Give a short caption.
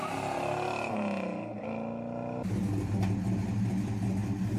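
A 1966 Plymouth Satellite's 426 Hemi V8 being driven slowly.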